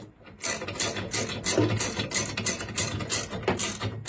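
Ratchet wrench clicking in quick, regular strokes, about four clicks a second, as it retightens the pivot bolt on an elliptical's leg arm after a new bushing is fitted.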